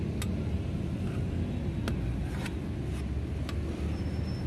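Steady low rumble of road traffic, with about half a dozen sharp clicks scattered through it.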